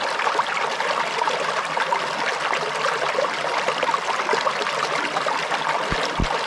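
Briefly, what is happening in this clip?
Small, shallow rocky creek running over stones in a steady trickling babble, with a few faint low knocks here and there.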